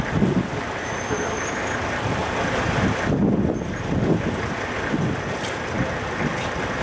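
Outdoor street noise: vehicle engines, indistinct voices and wind buffeting the microphone, changing abruptly twice.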